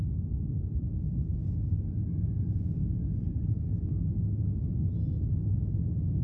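Steady low rumble of an airliner in flight, jet engines and airflow heard from inside the cabin.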